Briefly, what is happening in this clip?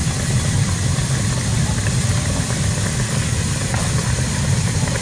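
Steady hiss of a whole cabbage head frying in an aluminium wok over a portable gas stove.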